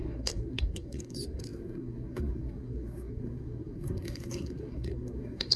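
Sticky slime being squeezed out of a foam squishy and pulled between fingers: a few faint, scattered wet clicks and pops, several close together near the end, over a low steady hum.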